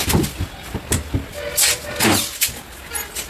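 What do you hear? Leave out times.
Knocks and clatter of a wooden cupboard door being handled and set into place on its hinges.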